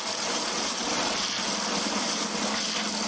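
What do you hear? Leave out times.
Log-turning wood lathe running, its cutter shaving a turning log: a steady machine drone with a hissing cut.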